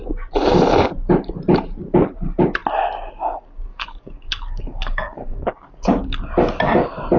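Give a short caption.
A person slurping instant noodles and chewing them.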